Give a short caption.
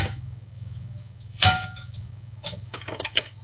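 A few sharp clicks.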